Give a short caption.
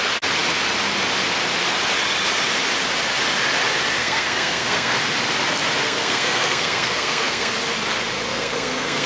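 Steady hiss of rain, with a faint low vehicle hum beneath.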